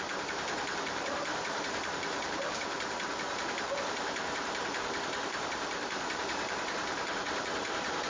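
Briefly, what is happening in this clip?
Automatic facial tissue production line running: a steady mechanical clatter with rapid, even ticking and a faint steady whine.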